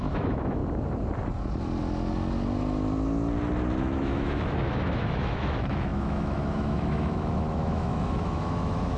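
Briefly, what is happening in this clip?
Sherco trials motorcycle engine running while riding on pavement, its pitch rising and falling with the throttle.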